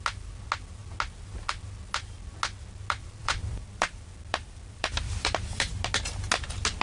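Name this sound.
footsteps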